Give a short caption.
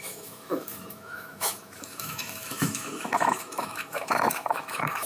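A dog lapping liquid from a plastic bowl: uneven wet clicks and slurps, with a few louder sharp sounds.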